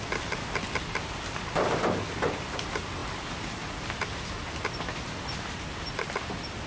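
Raindrops tapping and dripping irregularly over a faint steady hiss, with a denser run of louder taps about one and a half seconds in.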